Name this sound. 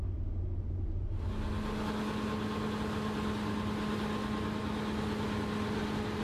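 combine harvester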